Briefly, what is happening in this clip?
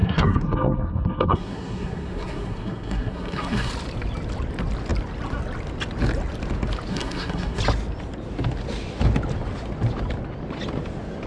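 Water and wind noise around a Hobie Tandem Island sailing kayak.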